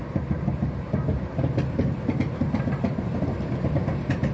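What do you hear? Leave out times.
Andrew Barclay diesel shunting locomotive running under load as it moves slowly, pushing another diesel shunter along the rails.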